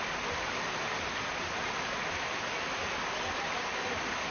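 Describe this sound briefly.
River water rushing over rocks in shallow rapids: a steady, unbroken rush.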